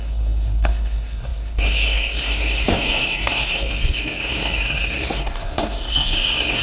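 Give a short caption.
Fireworks and firecrackers going off all around, with sharp bangs and pops at irregular intervals.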